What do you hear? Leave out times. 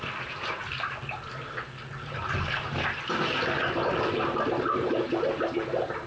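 Bath water sloshing and splashing in a bathtub as a clothed person shifts about in it, coming in irregular swells.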